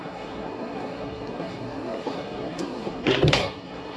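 A storage closet door being unlatched and pulled open: a short clatter of latch and door about three seconds in, over steady faint background noise.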